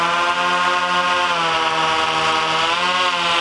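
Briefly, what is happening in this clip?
Remote-control blimp's propeller motors running loud, a steady buzz whose pitch follows the throttle.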